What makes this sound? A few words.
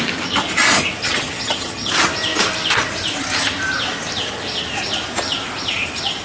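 animal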